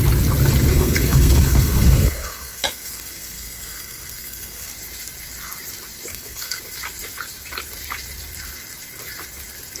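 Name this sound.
frying food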